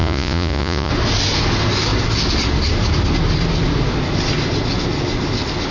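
Scratchy rubbing and scraping, strongest a second or two in, over a steady low rumble.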